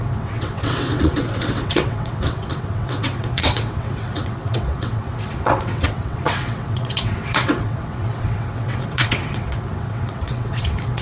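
Plastic Lego bricks and plates clicking and clattering as they are handled and pressed together, in scattered irregular clicks, over a steady low hum.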